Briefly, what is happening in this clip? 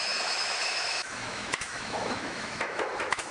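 Pneumatic brad nailer driving nails into pallet wood.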